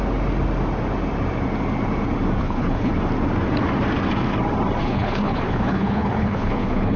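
Cessna Citation business jet's turbofan engines running at taxi power as it rolls past: a steady rumble with a faint high whine above it.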